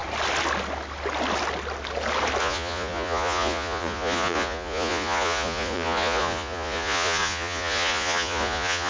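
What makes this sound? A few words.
footsteps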